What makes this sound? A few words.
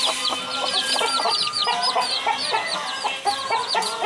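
chicken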